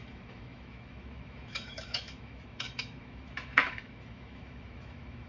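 Kitchen utensils clinking and knocking against dishes and containers in a scattered series, the loudest knock about three and a half seconds in, over a steady low hum.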